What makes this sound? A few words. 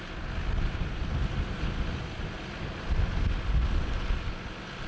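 wind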